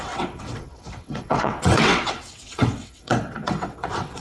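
A plastic trim cover on a Lexus RX tailgate's inner panel being pried at with a trim tool: a series of short clicks and knocks as its clips are worked loose, the loudest about one and a half seconds in.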